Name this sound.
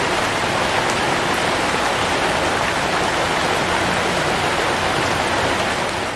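rain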